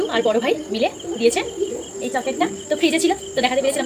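A steady high-pitched insect trill in the background, one constant note, under voices talking.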